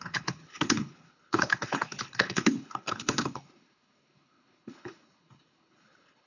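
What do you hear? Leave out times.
Typing on a computer keyboard: quick runs of key clicks with short breaks.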